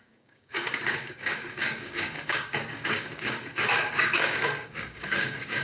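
Peeled carrot being grated on a stainless steel box grater: repeated rasping strokes, a few a second, starting about half a second in.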